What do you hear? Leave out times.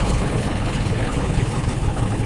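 Diesel engine of a JCB 3DX backhoe loader running steadily, heard from its cab.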